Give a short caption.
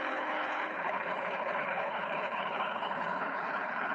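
Sound unit of a G-scale BR 218 model diesel locomotive running: a steady diesel engine drone, which the owner explains as an Alco engine.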